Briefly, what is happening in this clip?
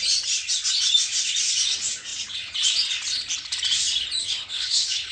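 A group of budgerigars chirping and chattering without pause, a dense high twittering. Lower calls come in short spells now and then.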